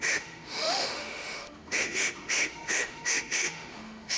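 A kickboxer's short, sharp exhalations while shadowboxing, a small dose of air hissed out past the tongue held on the roof of the mouth with each punch: one puff, a longer breath drawn in about a second in, then a quick run of six puffs and one more near the end. The clipped exhales ration the air so the fighter keeps a reserve.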